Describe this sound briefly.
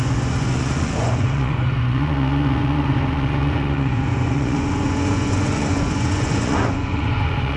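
Snowmobile engine running steadily at cruising speed, its pitch drifting only a little up and down.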